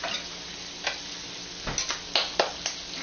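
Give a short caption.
Meat sizzling on a tabletop Korean barbecue grill plate, a steady hiss.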